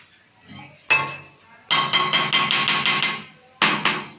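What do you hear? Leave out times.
Ceramic wall tile being tapped into its fresh mortar bed.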